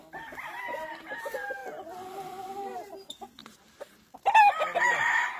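Gamefowl roosters crowing: one long crow of about three seconds, then a second, louder crow starting near the end.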